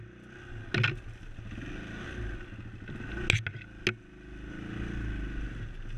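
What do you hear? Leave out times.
On-board sound of a KTM LC4 single-cylinder four-stroke enduro motorcycle.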